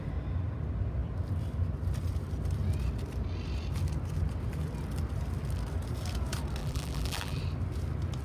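Steady low background rumble with a few light clicks and rustles as small plastic bowls and plastic wrap are handled.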